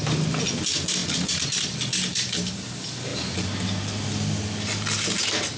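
Hand-held ratchet pipe cutter biting through a CPVC hot-water pipe, clicking in two quick runs as the handle is squeezed shut.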